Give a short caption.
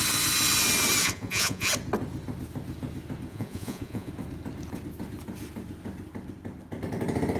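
20 V brushless cordless drill-driver driving screws into the edge of a solar panel.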